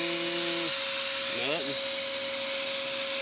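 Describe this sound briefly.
Vacuum motor running loud and steady with a constant high whine, kept on to suck up small hive beetles from an open beehive.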